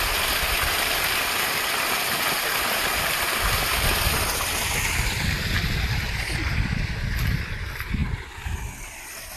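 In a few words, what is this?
stream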